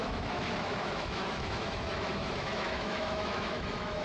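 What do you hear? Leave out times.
Boeing 787-8 jet engines at takeoff thrust as the airliner climbs overhead and away. The jet noise is loud and steady, with whining tones that slide down in pitch as it recedes.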